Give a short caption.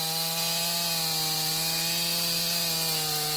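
Stihl MS 500i fuel-injected two-stroke chainsaw running at full throttle through a log, the engine note sagging briefly a few times as the chain loads up in the cut.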